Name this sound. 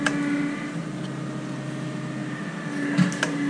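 motor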